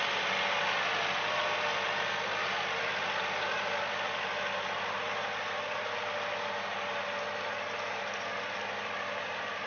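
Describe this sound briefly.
Kubota L4708 tractor's diesel engine running steadily under load while pulling a disc plough through the soil.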